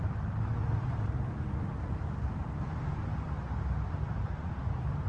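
2023 Subaru Outback's 2.5-litre flat-four boxer engine running as the car creeps over gravel: a steady low hum whose pitch rises a little about five seconds in.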